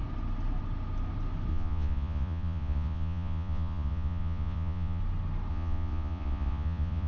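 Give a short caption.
John Deere tractor's diesel engine running steadily at even revs, lightly loaded as it drives a lime spreader through the economy 540E PTO setting.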